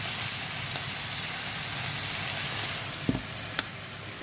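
Diced onions and red peppers frying in a pan with a steady sizzle, which eases about three seconds in. A knock and a couple of sharp clicks follow near the end.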